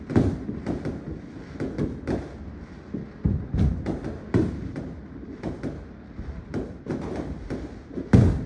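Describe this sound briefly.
Aerial fireworks going off in a dense, unbroken barrage of booms and sharp bangs, many shells bursting close together and overlapping.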